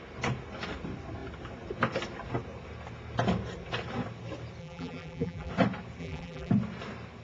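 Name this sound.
footsteps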